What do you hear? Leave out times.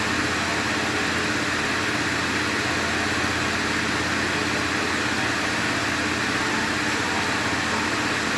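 A steady mechanical hum with hiss, holding one level throughout, with a few steady low tones in it.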